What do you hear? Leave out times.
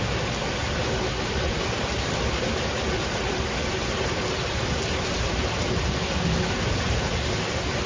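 Steady rain during a thunderstorm, an even hiss.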